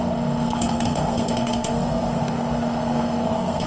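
Computer keyboard keystrokes: a quick run of about eight key presses about a second in and a few more near the end, over a steady low hum.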